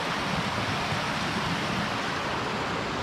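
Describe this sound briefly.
Strong current of water rushing and splashing in a walled channel, a steady loud rush with no separate knocks or splashes standing out.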